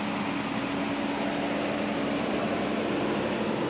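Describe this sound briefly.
Jaguar XFR's supercharged 5.0 V8 running hard, its revs falling and climbing several times.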